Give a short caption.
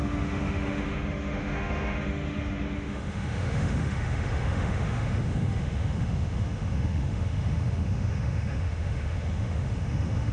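Tyre and road rumble inside the cabin of a moving Tesla Model S.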